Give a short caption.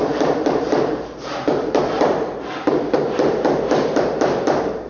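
Mallet tapping a 60 by 60 floor tile down into its adhesive bed.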